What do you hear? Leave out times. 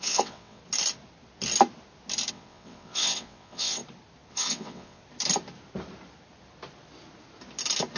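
Repeated sharp clicks from hand tools working on a 3 hp small engine during reassembly.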